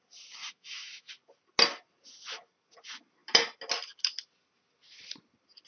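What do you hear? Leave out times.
Wooden weaving sticks clicking against one another as they are pulled up out of the woven yarn and handled in a bunch.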